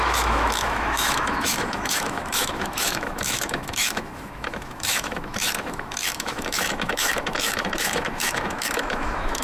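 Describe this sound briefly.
Socket ratchet clicking in runs of rapid clicks with short pauses as 10 mm bolts are run down and tightened.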